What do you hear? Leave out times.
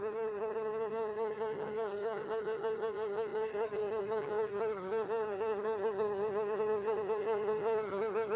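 Housefly buzzing in flight: a continuous buzz that wavers slightly in pitch.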